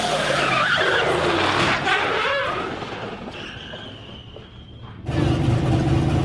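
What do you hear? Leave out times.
Drag-strip engines. A pickup truck's engine revs up as it leaves the line and fades away.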